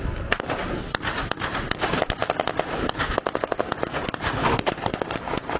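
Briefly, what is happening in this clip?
Blank gunfire from a WWII battle reenactment: scattered rifle shots throughout.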